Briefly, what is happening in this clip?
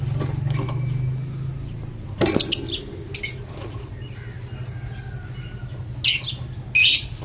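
A parblue opaline Fischer's lovebird fluttering its wings in a wire cage, with several short, sharp sounds.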